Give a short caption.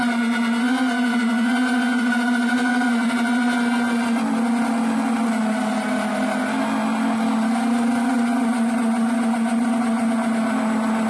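Small multirotor drone's electric motors and propellers whining steadily, the pitch drifting up and down as the throttle changes.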